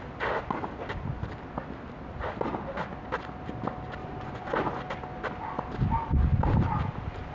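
Tennis rally on a clay court: four sharp racket-on-ball hits about two seconds apart, the third the loudest, with fainter ball bounces and footsteps on the clay between them.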